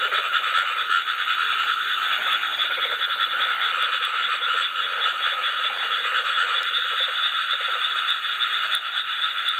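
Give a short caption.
A chorus of many frogs of more than one kind calling together: a dense, continuous high trilling.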